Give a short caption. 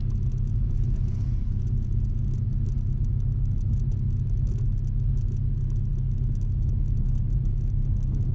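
Honda ADV160 scooter's single-cylinder engine running steadily on the move, with wind and road rumble on the camera.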